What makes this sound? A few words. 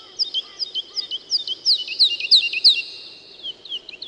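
songbird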